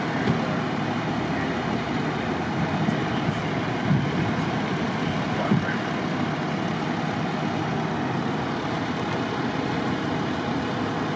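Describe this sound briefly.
Steady rumble of idling trucks and road traffic.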